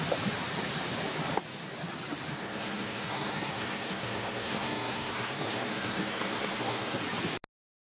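Steady rush of running water from a stream, with a click about one and a half seconds in; the sound cuts out completely for about a second near the end.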